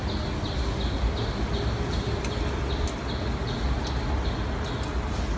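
Outdoor background noise: a steady low rumble with a faint high chirp repeating a little over twice a second, fading out about halfway through.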